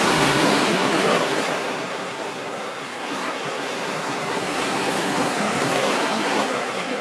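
Ocean surf washing on a shore: a steady wash of breaking waves that eases back and swells again over a few seconds. It is a faint recorded backing track.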